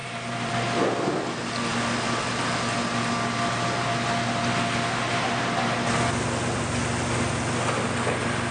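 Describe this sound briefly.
Steady rush of water running through rows of aquarium holding tanks, over a constant hum of pumps and aeration equipment.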